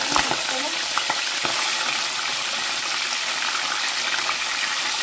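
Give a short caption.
Raw chicken pieces going into hot oil in a saucepan and frying with a steady sizzle.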